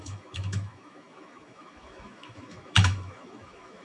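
Computer keyboard keystrokes: a quick cluster of key presses at the start and one louder keystroke about three seconds in, each with a dull thump.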